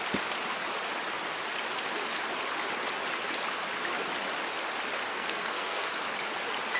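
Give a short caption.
Small stream running over a stony bed: a steady, even rush of water. A few faint, short high notes are heard now and then.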